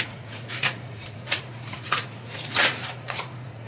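Tarot cards being shuffled and handled by hand: a scatter of light card slaps and flicks, one louder one near three seconds in.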